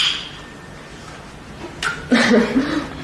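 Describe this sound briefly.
Aluminium drink cans pulled open by their ring-pulls.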